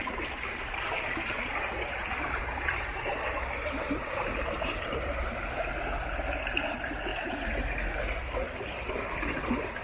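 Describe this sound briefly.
Shallow rocky stream running over stones.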